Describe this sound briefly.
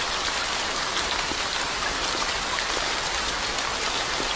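Steady rain falling onto a water-covered road, an even hiss with many small individual drop splashes.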